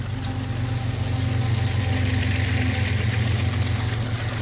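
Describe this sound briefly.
A lashup of BNSF and Norfolk Southern diesel freight locomotives passing close by. Their engines run with a steady low drone, mixed with steel-wheel and rail noise.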